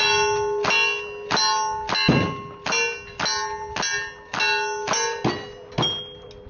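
A rapid string of about a dozen shots, a little over half a second apart and further apart near the end, each answered by a steel target clanging and ringing.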